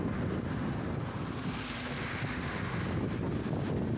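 Wind buffeting a phone's microphone over city street traffic noise, with a rush of noise swelling about halfway through.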